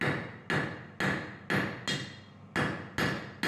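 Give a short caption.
Hand hammer forging a red-hot knife blank held in tongs on an anvil.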